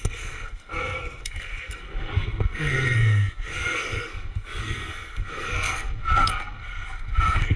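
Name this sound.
climbing gear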